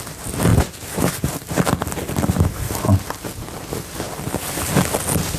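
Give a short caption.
Papers and small objects being handled and shifted on an office desk.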